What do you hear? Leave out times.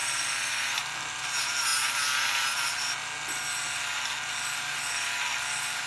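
Proxxon rotary tool running steadily with a wire brush scrubbing leftover paint off a die-cast metal toy body: a wavering motor whine under a scratchy hiss.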